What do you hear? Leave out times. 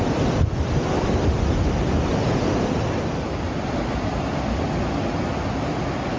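Waterfall.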